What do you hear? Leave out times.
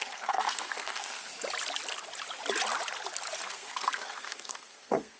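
Kayak paddle strokes: the blades splashing and water dripping and trickling.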